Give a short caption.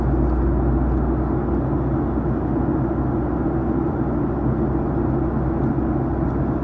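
Steady cabin noise of a Boeing 737-900ER in descent: airflow rush and the hum of its CFM56 turbofan engines.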